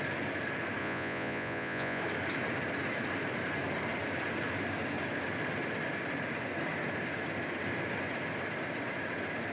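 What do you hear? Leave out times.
Preet combine harvester running under load while cutting standing grain: a steady, loud mix of engine and threshing machinery noise with a constant high-pitched whine over it.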